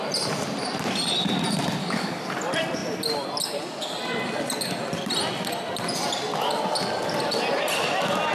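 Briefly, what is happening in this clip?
Basketball bouncing on a hardwood court during play, with scattered sharp knocks and players' and spectators' voices calling out, echoing in a large sports hall.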